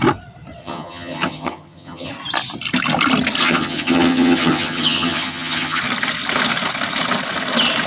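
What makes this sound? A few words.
liquid pouring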